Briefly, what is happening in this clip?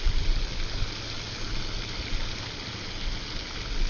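Wind buffeting the microphone: an uneven, rumbling noise that rises and falls throughout. A few sharp clicks stand out above it.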